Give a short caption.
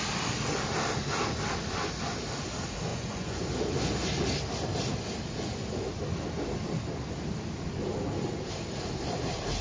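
Pressure-washer lance spraying water onto a car's bodywork.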